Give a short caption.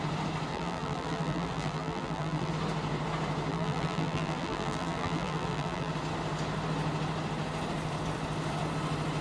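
Mobile rotor crusher running steadily under load: a continuous heavy engine and machinery drone with a constant low hum, as its conveyor carries crushed rubble off the belt end.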